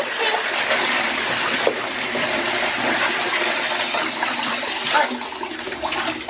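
Bathwater rushing and splashing in a bathtub as a small dog is washed by hand, with water poured over it from a plastic scoop.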